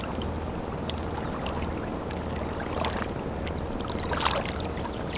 Croatia, Simuni Beach - Simuni Beach
deserted beach on a sunny windless morning. as the water gently touches the shoreline, a ship passes by at a 400 meter distance. WLD